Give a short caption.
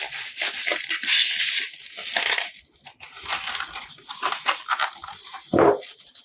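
Plastic wrapping crinkling and rustling in short bursts as bagged parts are handled and pulled out of a styrofoam-packed box, with a few knocks among them and one sharp knock.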